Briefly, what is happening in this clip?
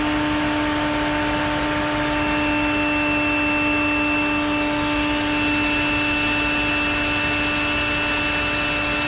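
Cordless wet/dry vacuum running with a steady high whine, its hose held on an air conditioner's condensate drain line to suck out a clog.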